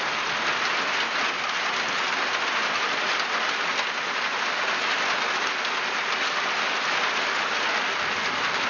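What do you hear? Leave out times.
Heavy summer downpour pouring steadily.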